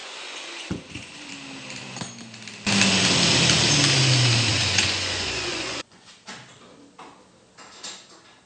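Angle grinder on metal: its whine falls steadily in pitch as the wheel slows, with a loud stretch of grinding noise from about two and a half seconds in that cuts off abruptly about three seconds later. Light clinks and handling of metal parts follow.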